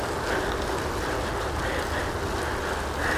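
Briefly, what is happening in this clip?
Steady wind noise on an unshielded GoPro microphone during a bicycle ride, with the low rumble of the tyres rolling on pavement underneath.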